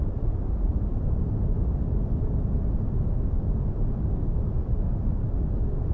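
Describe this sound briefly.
Steady deep rumbling drone, with faint wavering tones sounding above it, unbroken throughout.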